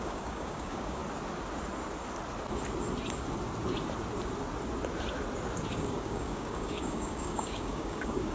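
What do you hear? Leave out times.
An owl calling at night.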